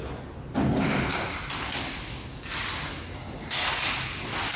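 A few soft thumps that ring on briefly in a large empty room, one about half a second in and another near the end, over a faint steady hiss.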